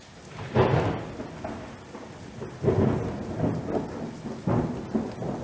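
Thunderstorm: steady rain hiss with three rolls of thunder, about a half, two and a half and four and a half seconds in, cutting off abruptly at the end.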